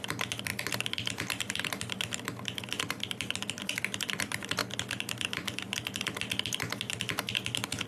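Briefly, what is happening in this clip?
Fast, continuous typing on a Typ65+ prototype custom mechanical keyboard fitted with OP Black switches on MP68 springs, an FR4 plate, gasket and top mount, and GMK keycaps. The keystrokes come as a dense stream of clacks.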